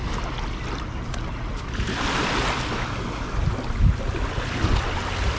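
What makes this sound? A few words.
ocean waves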